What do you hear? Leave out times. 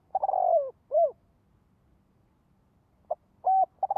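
Spotted dove cooing.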